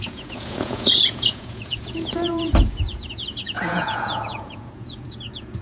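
A group of days-old chicks peeping, a rapid run of short, high cheeps several a second, with one louder cheep about a second in. A brief low thump and rustle come near the middle.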